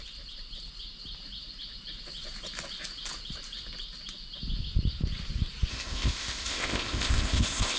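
A high chirping call repeats steadily, about five times a second, through the first half. From about halfway, the thumps and rustles of footsteps through forest undergrowth take over and grow louder near the end.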